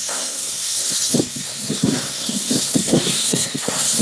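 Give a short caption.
Steam hissing steadily from a 7¼-inch-gauge miniature steam locomotive as it approaches slowly with its train.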